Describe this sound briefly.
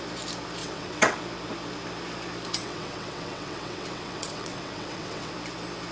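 Small aluminium gimbal parts and screws being handled and fitted together, giving a few light metal clicks.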